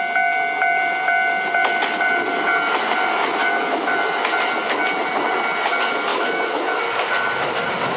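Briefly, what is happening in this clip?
Kintetsu 30000 series Vista Car limited express trains passing close by at a level crossing, their wheels clacking rhythmically over the rail joints.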